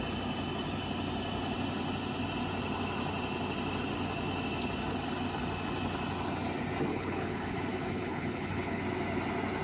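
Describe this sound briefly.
Clausing Kondia FV-1 vertical knee mill running with the spindle turning, a steady motor hum and whine.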